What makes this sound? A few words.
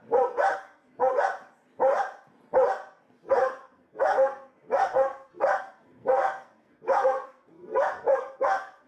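dog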